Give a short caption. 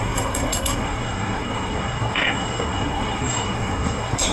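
Small wire whisk stirring dry flour in a bowl.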